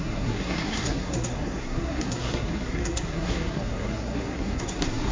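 Computer keyboard keystrokes and clicks, sparse and irregular, coming closer together near the end, over a steady low hum.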